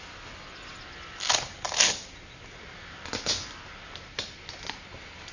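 Asics Gel-Fratelli sneakers being handled and laced: a few short rasps of laces and the shoe's strap and upper, the loudest about one and a half seconds in, then a couple of light clicks and taps.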